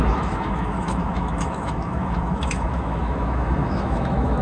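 A person biting into a sandwich and chewing it, with small wet mouth clicks. A low vehicle rumble builds near the end.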